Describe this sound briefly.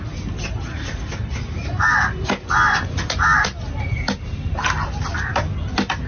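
Crows cawing in short repeated calls, with sharp knocks of a large fish-cutting knife striking a wooden chopping block now and then.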